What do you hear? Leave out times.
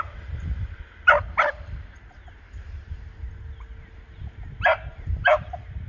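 Beagles barking on a scent trail, giving short, quick barks in runs.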